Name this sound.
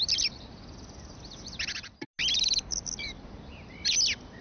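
bird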